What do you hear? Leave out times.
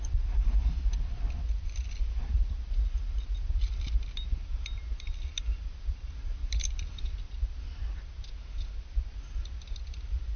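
Metal climbing gear (carabiners and trad protection racked on a harness) clinking and clicking irregularly as the climber moves up a crack, over a steady low rumble.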